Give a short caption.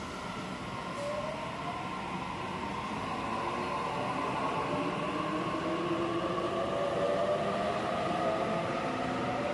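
Sydney Trains Waratah B-set double-deck electric train pulling away from the platform and running past, its traction motors whining in several tones that glide up in pitch as it gathers speed, over steady wheel-and-rail noise.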